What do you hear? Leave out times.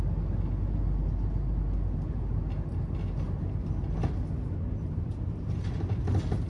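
Inside a moving city bus: steady low rumble of the engine and tyres on the road.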